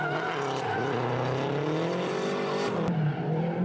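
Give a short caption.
Nissan S13 Silvia drift car's engine revving up and down again and again as it drifts, with its tyres squealing and skidding on the asphalt.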